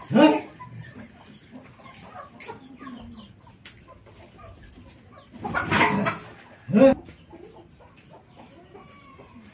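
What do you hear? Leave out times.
Chicken clucking steadily in short calls.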